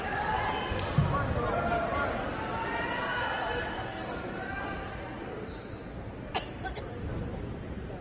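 Basketball bouncing on a hardwood gym floor amid the chatter of players and spectators, with a few sharp knocks, two of them close together near the end.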